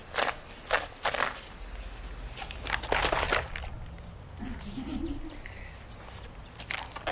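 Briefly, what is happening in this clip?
Handling noises from a plastic soft-drink bottle and rubber-gloved hands: irregular crinkling, clicks and knocks in uneven bursts.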